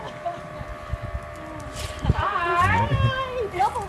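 A toddler's high-pitched vocalizing, gliding squeals that start about halfway through, over the steady hum of a toy bubble machine's motor.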